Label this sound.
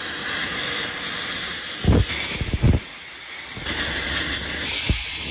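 plasma cutter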